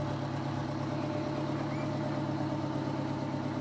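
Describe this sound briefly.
Turbocharged Detroit Diesel 8V71T two-stroke V8 diesel idling steadily.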